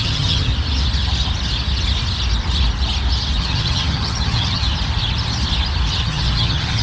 Chattering sparrows, busy station, Bornholmer Str., Bösebrücke, Berlin, Germany - Chattering sparrows, busy station
Deutschland